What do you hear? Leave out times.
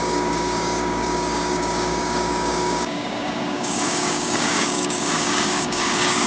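Airbrush spraying paint onto a small diecast car body: a steady hiss of air over a low steady hum.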